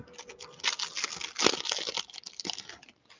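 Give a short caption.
Plastic wrapper of a football trading-card pack crinkling and tearing as the pack is opened, with cards rustling in the hands.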